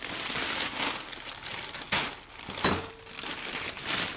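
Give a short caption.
Large plastic bag of Special K cereal crinkling and rustling as its flakes are poured into glass bowls, the dry flakes rattling against the glass.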